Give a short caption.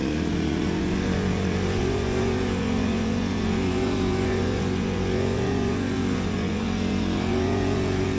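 KTM motorcycle engine running steadily under way, its note shifting up and down a little with the throttle.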